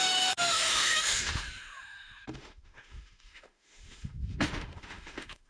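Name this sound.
circular saw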